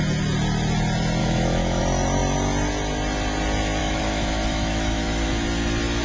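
Ducati 1098-series sport bike's L-twin engine at racing speed on track. The revs dip about one to two seconds in, then climb steadily as it drives out of a corner.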